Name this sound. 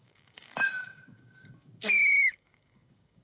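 whistle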